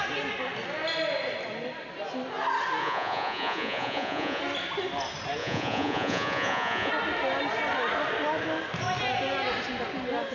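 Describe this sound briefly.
Many young people's voices talking and calling out over one another, echoing in a large sports hall, with scattered thuds of feet running on the court floor.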